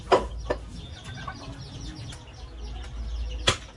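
Cleaver chopping goat meat on a wooden chopping stump: sharp chops, two close together near the start and one more about three and a half seconds in.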